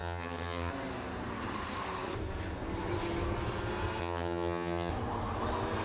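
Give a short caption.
Several racing karts' two-stroke engines revving hard on a circuit, their high-pitched notes rising and falling as the karts accelerate and brake through the corners. The sound changes abruptly several times.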